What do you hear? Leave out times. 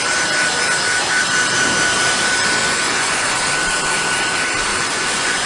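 Steady rushing air noise of a running electric blower, with a thin high whine held at one pitch.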